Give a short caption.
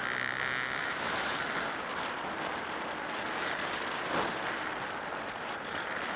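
Delta 600 RC model plane's motor and propeller heard from the plane's own onboard camera, with steady wind rush over the airframe. The motor's pitch holds steady.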